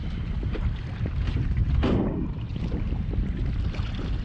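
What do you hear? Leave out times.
Wind buffeting the microphone over water lapping at a small boat, with a few sharp knocks and handling sounds in the boat.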